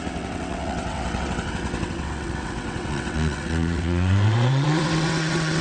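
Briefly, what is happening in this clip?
Two-stroke gas-powered concrete cut-off saw idling steadily.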